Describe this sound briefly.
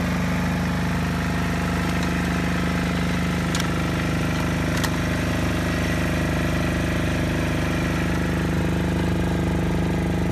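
Single-cylinder four-stroke KHD (Deutz) F1L 210 D air-cooled diesel of a 6.5 kW generator set running steadily at its governed speed of 3000 rpm, with no change in pitch or level.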